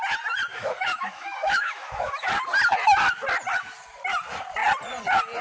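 A pack of hunting dogs barking and yelping excitedly, many calls overlapping, as the dogs give chase in a wild boar hunt.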